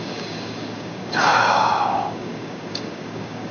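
A man's long, breathy exhale after swallowing a sip of beer, a sigh of appreciation, loudest about one and a half seconds in and fading over about a second. A faint intake of breath comes before it and a small mouth click near the end.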